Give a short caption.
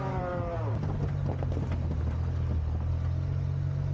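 Kei mini truck engine running steadily.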